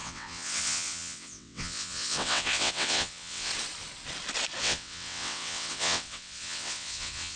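Dry rice stalks and straw rustling and crackling as they are handled, in quick swishes and snaps.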